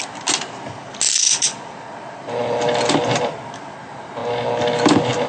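Electric sewing machine stitching slowly across a bag panel with a cork strap, in two short runs of about a second each, its motor humming steadily. There are a few sharp clicks and a brief rustle between the runs.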